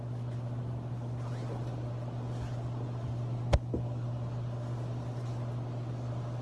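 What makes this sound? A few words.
washing machine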